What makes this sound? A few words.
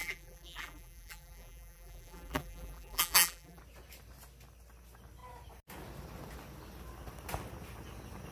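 rooster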